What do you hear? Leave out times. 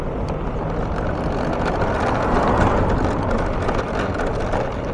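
Road and traffic noise heard from a moving car.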